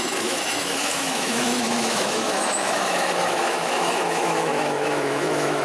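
A Triang or Lima model railway train running past close by: the model diesel locomotive's electric motor makes a steady hum and the coaches' wheels roll on the track, with the motor's pitch sagging a little partway through.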